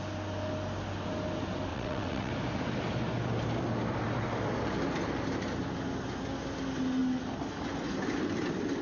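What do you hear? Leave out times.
Heavy Caterpillar diesel engines of a 385C excavator and a 769D dump truck running steadily under working load, the engine note shifting a little in pitch.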